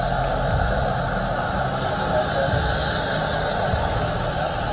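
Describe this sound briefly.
Steady outdoor hiss of rain and street noise, with a few faint low thumps.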